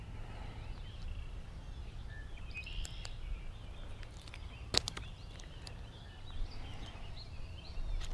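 Small birds chirping over a steady low outdoor rumble, with a few sharp clicks and handling noises while a small fish is unhooked from a jig and the line is cast back out. The rumble grows louder about two-thirds of the way through.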